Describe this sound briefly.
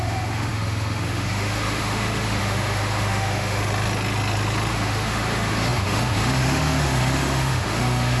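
ATV engine running at low trail speed, a steady low hum.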